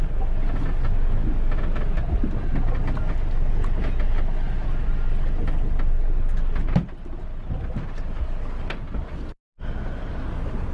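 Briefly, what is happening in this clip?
Wind rushing over the microphone with water lapping around a small boat.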